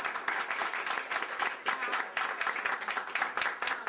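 A room of people applauding, many hands clapping in a dense, steady patter.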